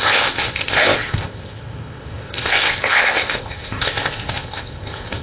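Shiny foil trading-card pack being torn open by hand and its wrapper crinkled back from the cards, in several short crackling bursts.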